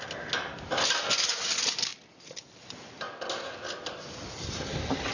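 Irregular scraping, rustling and light clinking from hand work close by. The loudest part is a scratchy rush about half a second in that lasts about a second, followed by a brief lull and more scattered scraping and clicks.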